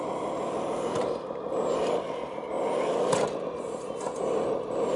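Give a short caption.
Radio-controlled hydraulic wheel loader at work: a continuous motor whine that rises and falls in pitch as it drives and works its arm.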